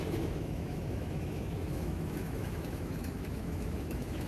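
Small wheels rolling over a tiled floor: a steady low rumble with a few faint clicks.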